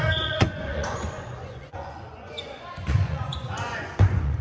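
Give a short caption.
Indoor volleyball play in a large gym: repeated sharp smacks of the ball being hit and striking the hardwood floor, with short high squeaks of shoes on the court and players calling out now and then.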